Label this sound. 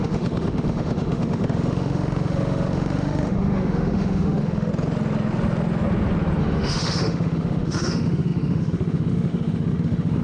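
go-kart engine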